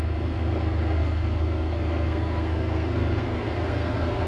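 Kawasaki Mule Pro FXR side-by-side's three-cylinder engine running while driving along a gravel track: a loud, steady low drone.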